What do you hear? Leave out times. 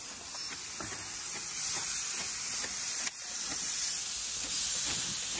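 Kebabs and steak sizzling on a charcoal barbecue grill: a steady hiss.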